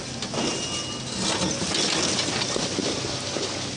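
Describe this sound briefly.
CAT 336D excavator's diesel engine running steadily under load while a Pamter demolition attachment's tooth rips into marble, with bursts of stone cracking and grinding at intervals.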